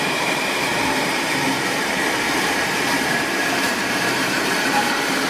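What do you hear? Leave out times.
Kasto PBA 320/460 AV automatic horizontal bandsaw running: a steady mechanical rattle and hiss.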